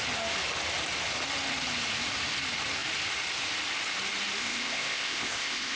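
Spiced chicken pieces deep-frying in hot oil in a wok: a steady, dense sizzle with a few small pops.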